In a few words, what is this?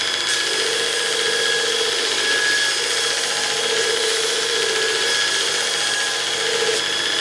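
bandsaw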